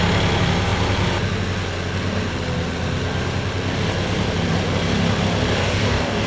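Vermeer PTX44 ride-on tractor running steadily while pulling its plow blade through turf to lay cable, with a fast, even pulsing under the engine sound. It drops a little in level about a second in.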